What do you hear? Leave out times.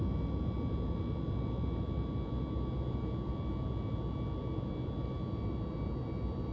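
Cabin noise of a Boeing 737 MAX 8 in flight, heard from a window seat near the engine: the CFM LEAP-1B turbofans run with a steady deep rumble and a thin, steady high whine.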